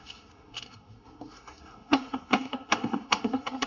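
Hand pump clicking quickly and evenly, about four to five clicks a second, as gear oil is pumped into a transfer case fill hole. The clicking starts about two seconds in, over a steady low hum.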